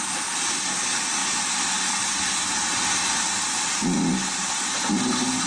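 Steam locomotive 7828, a GWR Manor class 4-6-0, standing and hissing steam loudly and steadily. A brief low sound comes about three and a half seconds in, and a steady low hum joins about a second later.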